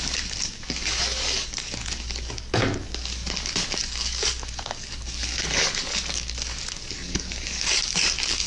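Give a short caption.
Bubble wrap crinkling and rustling as hands rummage through it and lift out a wrapped package, with many small sharp crackles throughout.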